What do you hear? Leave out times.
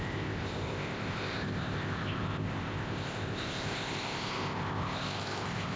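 Street traffic with vehicle engines running close by over a steady background of street noise.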